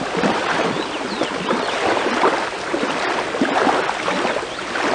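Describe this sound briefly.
Small waves lapping on a lakeshore.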